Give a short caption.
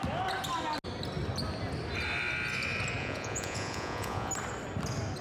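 Basketball game sound in a gym: players and onlookers calling out over a basketball being dribbled on the hardwood.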